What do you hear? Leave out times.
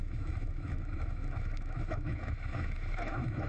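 Snowboard base sliding and scraping over packed snow, a steady rough rumble with wind buffeting the board-mounted camera.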